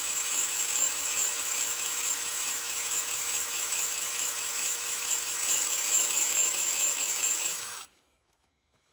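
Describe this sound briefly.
DeWalt XR cordless drill with a 7/32 cobalt bit boring into a heat-treated steel scissors blade held in a vise, the steel harder than expected. After a few short trigger blips.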